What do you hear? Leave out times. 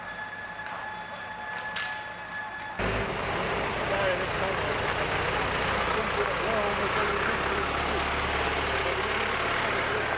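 A burning wooden cottage crackling.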